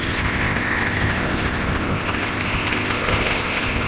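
Street traffic noise: a motor vehicle engine running, in steady street background noise.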